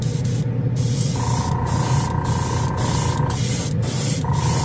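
Gaahleri Ace airbrush spraying paint: a hiss of air that starts just after the beginning and keeps cutting out for an instant as the trigger is worked in a stop-start way, over the compressor's steady hum. A steady whine runs alongside and drops out for under a second a little past halfway.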